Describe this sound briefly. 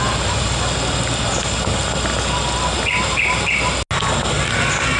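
Chickens.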